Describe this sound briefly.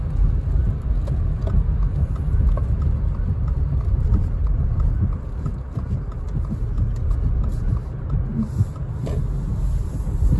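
Car driving on a wet, slushy road, heard from inside the cabin: a steady low rumble of tyres and engine.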